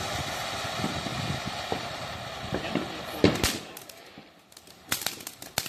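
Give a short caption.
Aerial fireworks crackling in long runs of rapid, dense pops, with stretches of steady hiss between the bursts.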